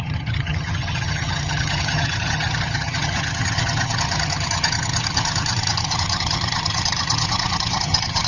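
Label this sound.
car engine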